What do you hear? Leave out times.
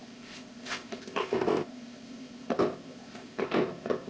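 Plastic blender jar being handled and set onto its base.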